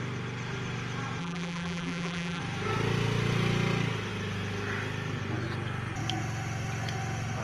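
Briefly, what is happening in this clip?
Small motor scooter engine idling steadily.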